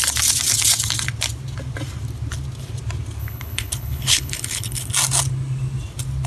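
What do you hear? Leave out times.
A small paper salt packet torn open.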